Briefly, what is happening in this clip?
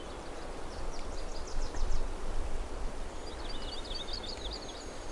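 Wind rumbling and buffeting on the microphone, with songbirds singing short, high trilling phrases several times over it.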